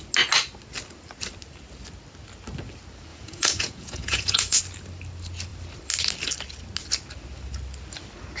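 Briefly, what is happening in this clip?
Soft pink plastic slime container being squeezed and flexed by hand, crackling and clicking in irregular clusters as the slime is pressed out.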